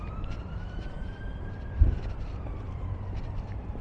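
An emergency-vehicle siren in a slow wail, one long rise in pitch that peaks about halfway through and then falls away, heard at a distance over a low outdoor rumble. A low thump comes about halfway through.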